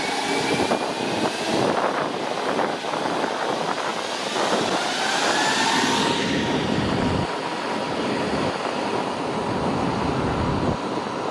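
Airbus A320's twin jet engines spooling up to takeoff thrust: a whine that rises in pitch and then holds steady over a loud roar. The jet blast buffets the microphone as a heavy low rumble in the second half.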